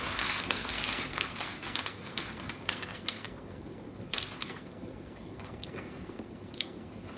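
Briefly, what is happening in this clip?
Crisp crackling and crunching as a piece of thin, crisp-crusted pizza is broken off and lifted from a baking-paper-lined tray, with the paper crinkling.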